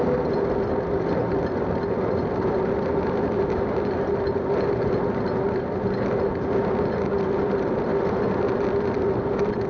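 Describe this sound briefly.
Continuous rolling noise of a bicycle ride picked up by a camera mounted on the bike: tyre and road rumble under a faint steady hum, with a few sharp clicks and rattles from bumps in the street.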